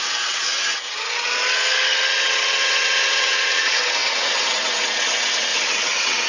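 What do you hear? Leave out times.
Scattered knocks and clatter.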